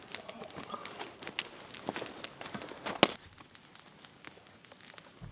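Light scattered knocks and rustles of wood chunks and bark being picked up and dropped on sawdust-covered ground, the sharpest knock a little past halfway.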